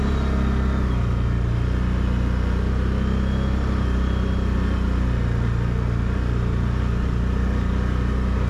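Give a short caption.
ATV engine running under way.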